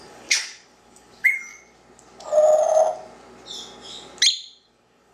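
Congo African grey parrot giving a series of about five short whistles and sharp calls with pauses between them, including one longer, lower held note about two and a half seconds in.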